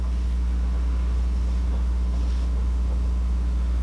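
Steady low hum with a faint even hiss: the background noise of the recording, with no other clear sound.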